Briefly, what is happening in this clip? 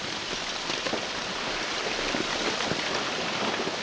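Blocks and debris tumbling down the lava dome of Soputan volcano in a small lava avalanche: a steady crackling clatter of rock on rock, with sharp knocks.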